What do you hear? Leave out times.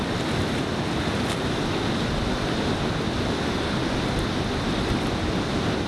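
Rushing river rapids with wind on the microphone, loud and full.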